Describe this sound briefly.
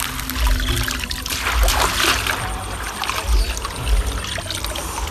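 Water sloshing and pouring as a woven bamboo basket is dipped into a shallow stream and lifted out, water draining through its weave.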